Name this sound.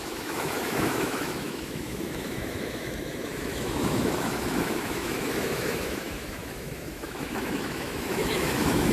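ocean waves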